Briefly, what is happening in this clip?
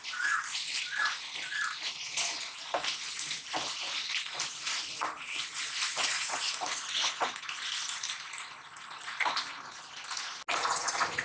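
A prawn and mango masala sizzling in a nonstick frying pan.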